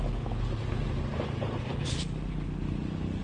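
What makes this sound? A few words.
truck engine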